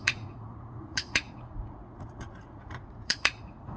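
Handheld dog-training clicker clicked three times, each a sharp double click-clack from press and release. Each click marks a food reward coming for the puppy, pairing the sound with a treat to charge the clicker.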